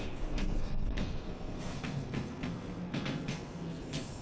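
Chalk writing on a blackboard: a string of sharp, irregularly spaced taps and short scratches as letters are written.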